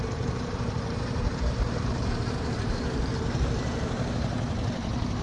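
An engine running steadily, an even drone with a constant pitch, under a continuous rush of wind and shallow water.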